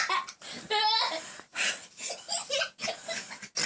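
People laughing, with high-pitched giggling and excited exclamations in short bursts.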